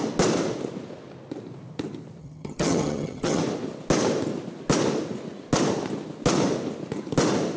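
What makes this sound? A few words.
firework cake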